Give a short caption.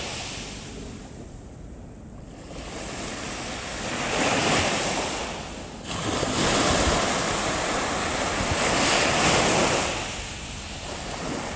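Small waves washing onto the shore.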